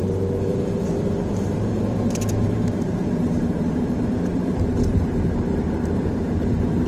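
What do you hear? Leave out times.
Car engine and road noise heard from inside the cabin.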